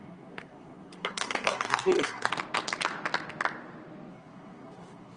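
Two sharp clicks of carom billiard balls striking each other, then a short burst of scattered applause from a small audience lasting about two and a half seconds, greeting a scored point.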